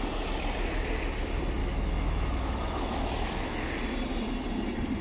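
Northern Class 158 diesel multiple unit running past close by: diesel engine and wheels on the rails, a steady rumble.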